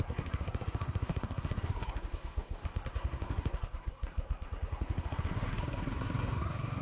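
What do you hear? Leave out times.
Royal Enfield Bullet 500's single-cylinder four-stroke engine running steadily under way, its exhaust beat an even low pulse.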